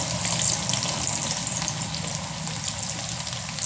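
Maggi noodle-and-vegetable balls deep-frying in hot oil: a faint, steady sizzle with fine crackling, and a brief louder crackle at the very start as another ball goes into the oil.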